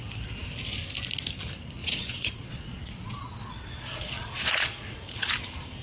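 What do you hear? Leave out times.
Footsteps crunching on dry leaves and dry ground: scattered faint crackles.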